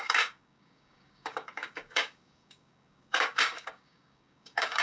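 Sharp little plastic clicks and clacks in four short clusters about a second apart: batteries being pressed into the battery compartment of an RC car's transmitter.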